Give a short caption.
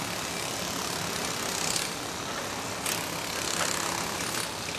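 Kobelco SK350 excavator's diesel engine running steadily under load as it digs, with occasional metallic clanks.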